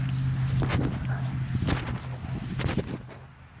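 Three sharp hits about a second apart, the middle one loudest, from a knife being swung down and striking the grassy ground; one is a hard hit. A steady low hum runs beneath them and fades about three seconds in.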